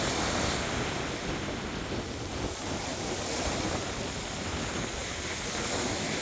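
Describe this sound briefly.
Waves breaking and washing up a sandy beach.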